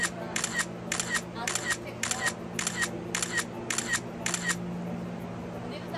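Camera shutter clicks repeated in an even rhythm, a little under two a second, stopping about five seconds in, over a steady low hum.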